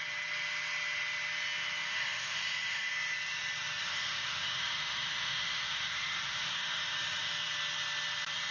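Electric angle grinder fitted with a buffing disc, running at a steady speed with a constant high whine while it buffs the old paint off a motorcycle wheel hub.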